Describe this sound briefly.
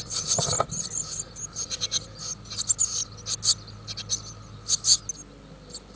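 Blue tit nestlings begging inside the nest box.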